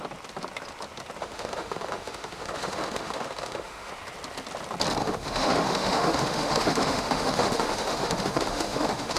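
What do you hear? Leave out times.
Heavy rain driven by gusty thunderstorm wind, rattling against a car and blowing in through its open window in a tornado's rear-flank downdraft.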